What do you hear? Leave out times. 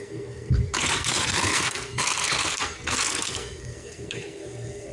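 Kitchen handling sounds.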